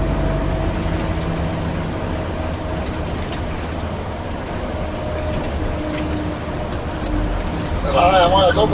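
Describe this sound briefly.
Volvo truck cab interior while driving: a steady engine drone and road noise.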